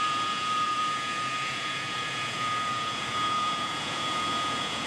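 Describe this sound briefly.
MiG-23 fighter's jet engine running on the ground: a steady roar with a high, held turbine whine.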